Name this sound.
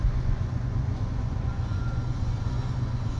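engine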